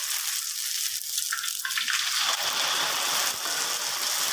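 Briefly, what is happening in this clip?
Dried sotanghon glass noodles deep-frying in hot oil in a wok.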